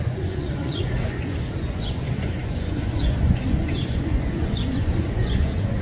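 A small bird chirping over and over in short, falling notes, about one every half second to a second, over a steady low background rumble.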